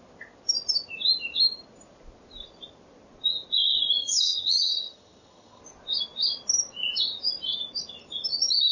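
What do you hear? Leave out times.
Several small songbirds chirping and singing in short, high phrases that overlap and come in clusters with short gaps between them.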